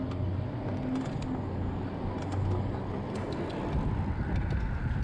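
Wind buffeting the action camera's microphone and tyre noise from a mountain bike rolling on asphalt, a fluctuating low rumble with scattered light clicks and rattles from the bike.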